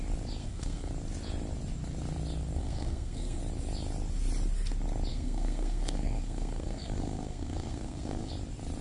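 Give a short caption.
Domestic cats purring close up while a grown kitten nurses from its mother.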